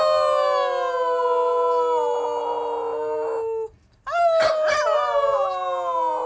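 A dog howling: one long howl that sinks slowly in pitch and stops about three and a half seconds in, then after a short pause a second long howl that falls the same way.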